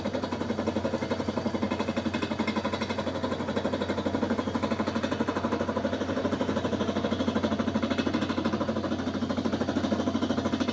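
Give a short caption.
Micropile drilling rig's pneumatic hammer boring into dolomite rock: a rapid, continuous hammering over the steady hum of the rig's engine.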